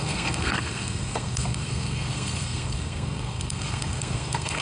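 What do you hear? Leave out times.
Small twig fire crackling.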